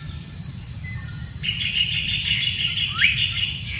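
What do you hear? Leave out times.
Forest ambience: a steady, high insect drone throughout.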